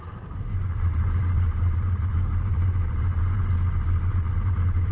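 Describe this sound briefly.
Boat's outboard motor running at a steady speed.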